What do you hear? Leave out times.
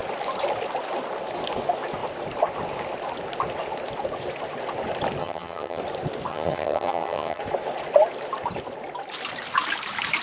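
Small waves lapping and trickling against the blind, with many light irregular splashes and drips.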